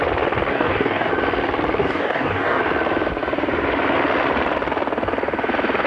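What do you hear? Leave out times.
Helicopter flying in and coming overhead, its rotor and engine noise loud and steady.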